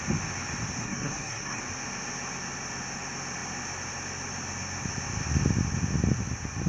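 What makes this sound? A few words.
diesel engine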